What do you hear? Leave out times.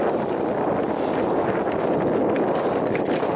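Bicycle rolling fast along a dirt single-track trail: a steady rush of tyre and wind noise, with scattered rattles and clicks as it goes over bumps.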